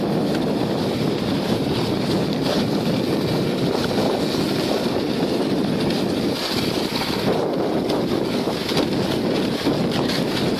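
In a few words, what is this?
wind noise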